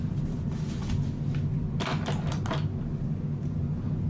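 A few sharp clicks and knocks of a small plastic cosmetic container being handled and closed, about two seconds in, over a steady low hum.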